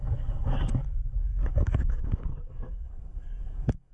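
A steady low rumble on the microphone, with several scrapes and knocks from the handheld action camera being handled and moved. A sharp click comes just before the end, and then the sound cuts off abruptly.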